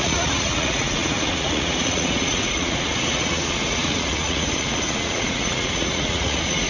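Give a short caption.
Helicopter running on the ground with its rotor turning: a loud, steady rush of noise with a steady high whine from the turbine, and scattered voices shouting over it.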